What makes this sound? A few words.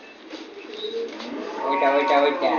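voices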